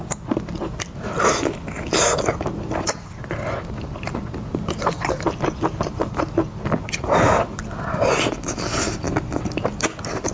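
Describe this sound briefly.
Close-miked eating of braised big-plate chicken and noodles: wet chewing and biting in a dense stream of quick, crackly mouth clicks, with a few louder, longer bites and mouthfuls.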